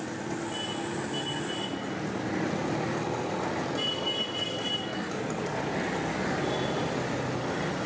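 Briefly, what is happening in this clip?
Steady street traffic noise of passing vehicles, with a few short high beeps.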